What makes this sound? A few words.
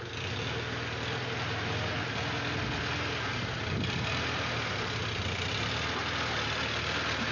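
tractor engine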